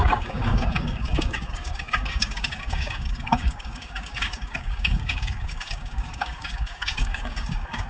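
Underwater ambience recorded by an action camera in its housing: a steady low rumble of moving water with scattered sharp clicks and crackles throughout.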